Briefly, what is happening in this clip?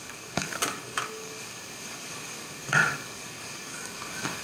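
A few light clicks and knocks of food handling: a spoon working a filling in a plastic bowl and filled bread rolls being set down in a steel baking tray.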